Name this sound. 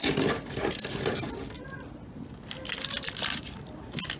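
aluminium foil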